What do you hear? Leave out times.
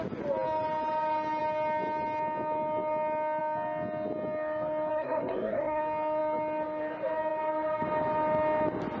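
Ship's horns sounding two long steady blasts.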